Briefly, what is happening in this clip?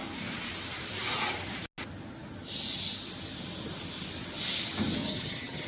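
Steady hiss with scattered clicks and a few short, high squeaks as parts on the slitting shafts of a BOPP tape slitting machine are set by hand.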